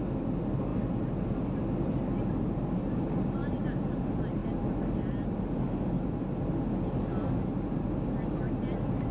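Steady low rumble of a jet airliner heard from inside the cabin at a window seat beside the wing engine: engine and airflow noise as the plane descends toward landing.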